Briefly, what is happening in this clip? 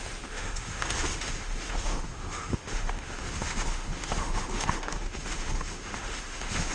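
Downhill mountain bike descending a dirt trail at speed: tyres rolling over dirt with a steady run of clattering knocks from the bike over the bumps, and wind rumbling on the microphone.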